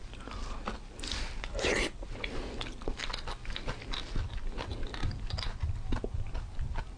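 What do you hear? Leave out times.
Close-miked eating of braised beef bone marrow: wet chewing, sucking and mouth smacks, with clicks and scrapes of a metal spoon digging marrow out of the bone rings. A dense string of short clicks and smacks.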